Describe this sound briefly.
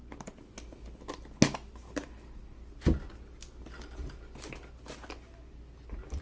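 Cardboard product box being handled and opened by hand: irregular taps, clicks and scrapes of fingers and card.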